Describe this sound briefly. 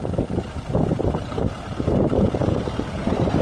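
Vehicle engine running.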